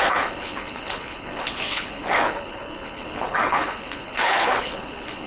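Inspection camera head scraping and rubbing against the inside of a furnace flue as it is lowered, in a few short rasps, the loudest just after the start and about four and a half seconds in.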